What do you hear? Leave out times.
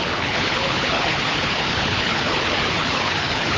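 Small waterfall pouring steadily: an even, unbroken rush of water.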